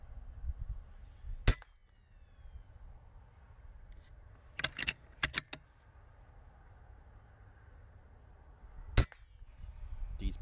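Two shots from a .25-calibre Umarex Gauntlet PCP air rifle, each a sharp crack, the first about one and a half seconds in and the second near the end. A quick run of four or five clicks comes about four and a half seconds in, over a low steady outdoor rumble.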